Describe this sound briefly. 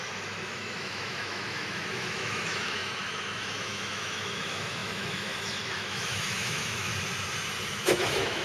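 1:10-scale electric RC cars racing, their motors giving a high whine whose pitch rises and falls as they speed up and slow down.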